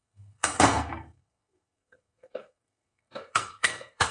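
A metal spoon clattering against metal kitchenware while salt is spooned into a pan of masala: one clatter about half a second in, then four quick sharp taps near the end.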